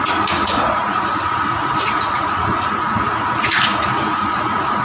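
Eggs being cracked on the rim of a steel bowl: three quick sharp taps near the start, then a single tap about two seconds in and another a little later.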